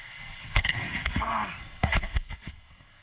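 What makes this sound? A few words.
beep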